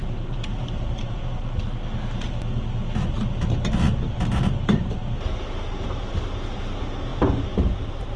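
Plastic interior trim panels and a seat being handled and pressed into place inside a car body, giving scattered knocks and clicks with a sharp knock about four and a half seconds in. Over a steady low hum.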